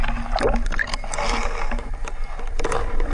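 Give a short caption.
Underwater sound picked up by a camera on a speargun: a low rumble of moving water with scattered clicks, knocks and scrapes as the gun, line and speared fish are handled.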